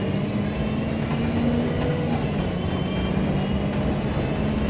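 Enviro 200 MMC single-deck bus's diesel engine and drivetrain running while the bus is under way, heard from inside the passenger saloon. It is a steady drone with a hum that shifts slightly in pitch.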